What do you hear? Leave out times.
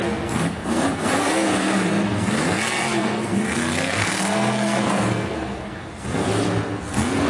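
Monster truck engine running hard.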